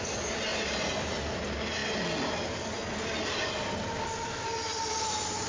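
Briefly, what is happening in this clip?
Freight cars rolling past at close range, wheels rumbling on the rail with repeated high-pitched wheel squeal.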